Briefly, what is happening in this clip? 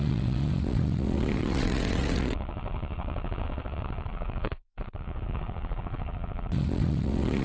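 Yamaha WR155R's single-cylinder four-stroke engine running through a Norifumi Rocket 4 aftermarket exhaust while riding, its pitch repeatedly climbing and falling with the throttle. The sound drops out abruptly for a moment a few times where the recording cuts.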